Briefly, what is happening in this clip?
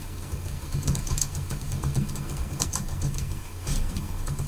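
Typing on a computer keyboard: a run of irregular, quick key clicks as a phrase is typed, over a steady low hum.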